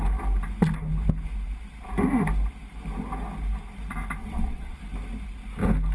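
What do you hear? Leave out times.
Wind buffeting the microphone of a boom-mounted GoPro on a J80 sailboat under way, with water rushing along the hull and scattered knocks of crew and gear on deck.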